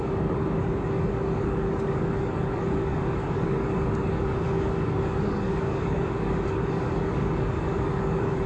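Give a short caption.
Airbus A319 cabin noise in flight: a steady drone of the jet engines and rushing air around the fuselage, with a constant humming tone over a low rumble.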